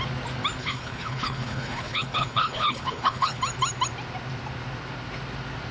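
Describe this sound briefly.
Borador puppies yipping and whimpering in short scattered calls as they play.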